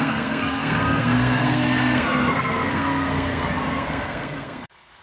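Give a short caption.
Iveco truck engine running and revving up and down, its pitch rising and falling.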